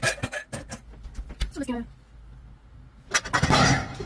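Scattered clicks and knocks of things being handled, a brief voice-like sound falling in pitch about two seconds in, then louder clattering and rustling close to the microphone near the end.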